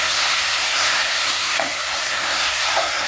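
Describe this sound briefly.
Yakisoba noodles and sausage slices sizzling in a frying pan.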